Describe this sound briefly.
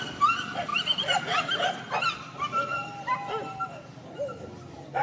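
A group of dogs fighting and squabbling.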